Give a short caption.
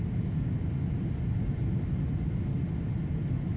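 Steady low rumble inside the passenger cabin of a Boeing 777-300 descending on approach: jet engine noise and rushing air, heard through the cabin wall.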